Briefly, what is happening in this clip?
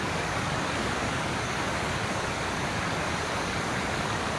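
Steady rush of water from a wide waterfall and the shallow river sheeting over bedrock, a full, bright hiss.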